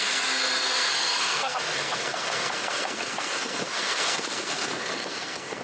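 Mercury outboard motor running under throttle, pushing a small aluminium jon boat, with heavy wind and water noise. A quick run of short sharp blips comes between about one and a half and three and a half seconds in.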